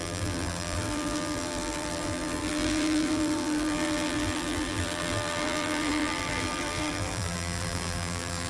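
CNC router spindle cutting laminated particle board: a steady whine over the rough noise of the bit chewing through the board. Near the end a high tone falls in pitch.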